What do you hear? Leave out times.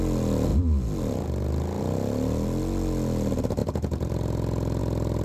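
A pair of Sundown Audio U-6.5 6.5-inch subwoofers playing bass test-tone sweeps in free air, the tones gliding up and down over and over.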